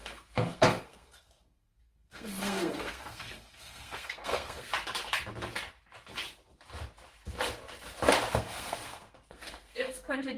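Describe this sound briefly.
Scissors cutting through glossy gift-wrapping paper, with the paper rustling and crinkling as it is cut, lifted and handled.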